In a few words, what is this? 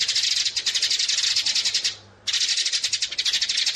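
house sparrow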